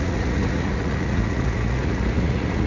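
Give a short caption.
60cc Mini kart two-stroke engine heard onboard at speed.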